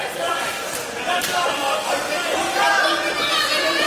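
Several people shouting in a large echoing hall during a kickboxing bout, with one sharp impact, such as a strike landing, about one and a half seconds in.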